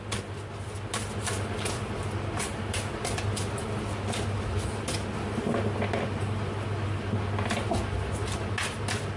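A deck of oracle cards being shuffled by hand: a run of irregular soft clicks and flicks as the cards slide and tap against each other, over a low steady hum.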